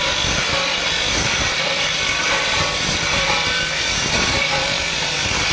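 Brake shoe grinding machine running: motorcycle brake shoes held on a rotating fixture plate are ground against an abrasive wheel, a steady grinding rush over a low electric-motor hum.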